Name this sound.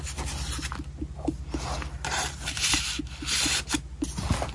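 paper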